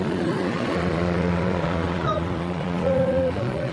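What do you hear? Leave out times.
Steady machinery drone of a spinning fairground kiddie ride running, with a noisy haze of fair background over it.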